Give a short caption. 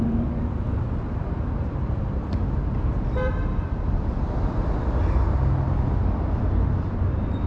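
Road traffic running steadily along a city street beside the pavement.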